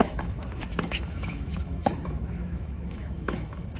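Tennis rally: a serve struck just after the start, then three more sharp pops of racket on ball over the next few seconds, with fainter ticks between them. The first strike and the one at about two seconds are the loudest.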